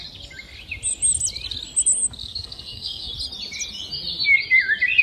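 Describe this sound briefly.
Several small birds chirping and twittering, their calls overlapping almost without pause.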